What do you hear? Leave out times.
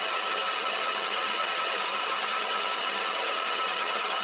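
Metalworking lathe running steadily: a constant mechanical whine made of several steady tones over a hiss, unchanged throughout.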